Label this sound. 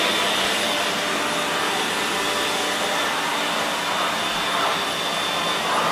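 vacuum cleaner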